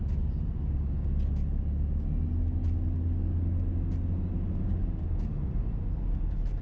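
Road and engine noise inside the cabin of a moving taxi: a steady low rumble, with a faint steady hum partway through and light clicks now and then.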